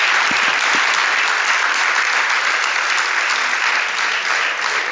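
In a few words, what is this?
applause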